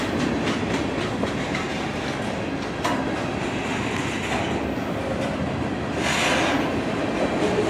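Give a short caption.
Freight train of covered hopper cars rolling past at close range: steady wheel-on-rail noise with clickety-clack over the rail joints.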